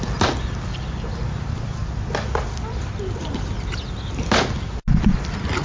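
A few sharp knocks and taps as a bamboo skewer is worked through a whole plucked duck. The loudest knock comes about four and a half seconds in, followed by a dull thump, over a low steady rumble.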